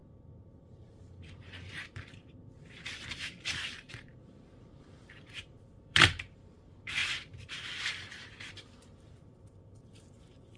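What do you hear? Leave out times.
Racket-string landing-net mesh rustling and scraping as gloved hands handle, squeeze and spread it, in irregular bursts with pauses.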